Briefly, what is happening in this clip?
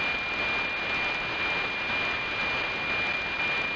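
NOAA-19 weather satellite's APT signal on 137.1 MHz, FM-demodulated by an SDR receiver: heavy static hiss with a steady high tone near 2.4 kHz, the APT subcarrier, running through it. A faint regular pulsing in loudness comes in later on.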